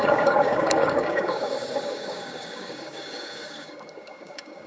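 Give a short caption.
Scuba regulator breathing underwater.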